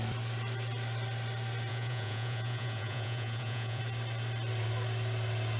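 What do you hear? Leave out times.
Diesel engine and hydraulics of a Fabtek FT-133 tracked feller-processor running steadily under load, while the processing head's chain saw cuts through pine logs in four short bursts.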